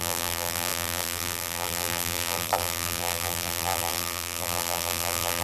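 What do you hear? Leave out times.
Diced vegetables, prawns and egg sizzling in hot oil in a non-stick pot, stirred with a wooden spatula that scrapes and knocks against the pot now and then.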